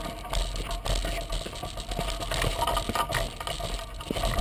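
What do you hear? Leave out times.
36-inch Coker unicycle tyre rolling down a rocky dirt trail, picked up by a GoPro mounted on the unicycle.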